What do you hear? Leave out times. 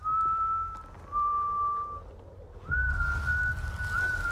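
A person whistling a slow tune in short phrases, each note sliding up into a held pitch, over a low rumble.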